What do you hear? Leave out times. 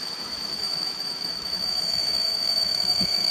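Electric-locomotive-hauled passenger train approaching, its rolling noise growing louder as it nears.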